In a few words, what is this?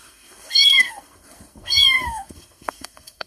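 kitten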